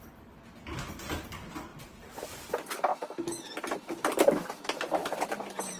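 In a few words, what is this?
plastic bag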